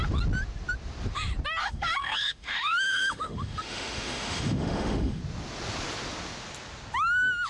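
Two riders on a reverse-bungee slingshot ride screaming: short shrieks, a long loud scream about three seconds in, and another long scream near the end. Wind rushes over the microphone between the screams.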